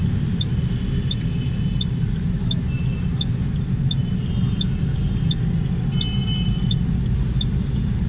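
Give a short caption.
Steady low rumble of a car driving in town traffic, heard from inside the cabin.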